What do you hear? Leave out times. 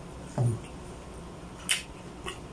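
Close-up wet eating sounds.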